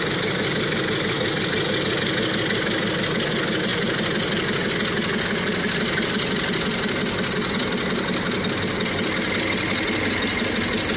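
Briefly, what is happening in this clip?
P-47 Thunderbolt's Pratt & Whitney R-2800 radial engine starting.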